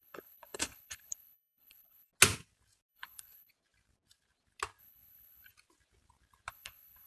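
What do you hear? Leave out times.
Irregular clicks, taps and knocks of circuit boards, a metal mounting plate and cable plugs being handled and fitted together by hand.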